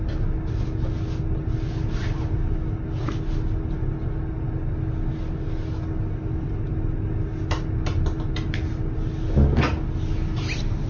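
Scattered light clicks and knocks of speaker parts being handled and fitted together during reassembly, with a duller knock about nine and a half seconds in.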